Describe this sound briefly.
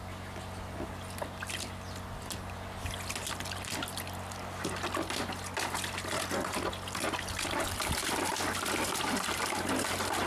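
A black Labrador puppy pawing and splashing water in a plastic paddling pool.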